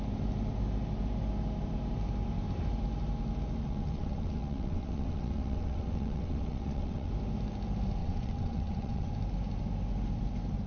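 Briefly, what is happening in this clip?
Diesel engine of a loaded semi-truck running steadily on the road, a continuous low drone with road rumble underneath.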